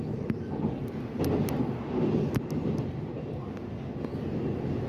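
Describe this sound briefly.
Inside an EMU800 electric multiple unit running at speed: a steady low rumble of wheels on rail and the carriage body.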